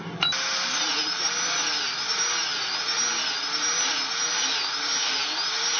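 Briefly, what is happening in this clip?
Light hammer taps, a string of quick strikes, peening the pins of a wooden knife handle.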